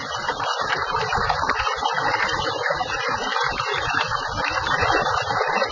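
Steady rush of muddy water gushing out of a pipe outlet and splashing into shallow water.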